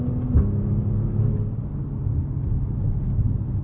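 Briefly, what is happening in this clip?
Maserati Levante GranSport heard from the driver's seat while driving: the engine's low drone under road and tyre noise.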